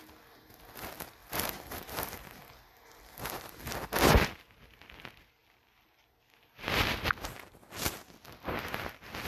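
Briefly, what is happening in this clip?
Irregular bursts of rustling noise separated by short gaps, with a few sharp knocks.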